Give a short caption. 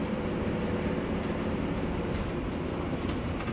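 Cab noise of a Tiffin motorhome driving slowly: a steady engine and road rumble with a faint hum.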